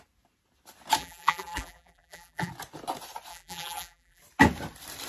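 A small cardboard advent calendar box being torn open and handled: irregular tearing and rustling of card and packaging, with a sharper knock about four and a half seconds in.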